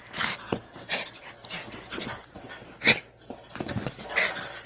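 Bichon Frise panting in rough play close to the microphone, with irregular rustles of fur and fabric and one sharp bump about three seconds in.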